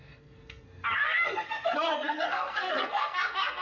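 A woman laughing hard, a long run of high-pitched giggling laughter that breaks out about a second in after a brief quiet moment.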